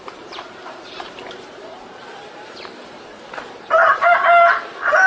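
A rooster crowing about three and a half seconds in: one drawn-out call in a few sections, after a quiet stretch.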